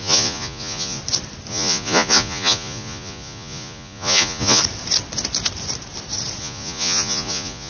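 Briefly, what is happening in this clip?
Wrapper of a trading-card pack being torn open and the cards handled: a handful of short, sharp crinkles and rustles, separated by quiet stretches.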